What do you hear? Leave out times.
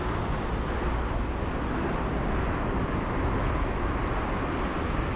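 Wind buffeting a GoPro 10's microphone on a moving bicycle, mixed with road and traffic noise: a steady, dense rush heaviest in the low end.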